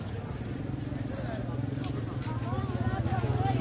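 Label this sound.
crowd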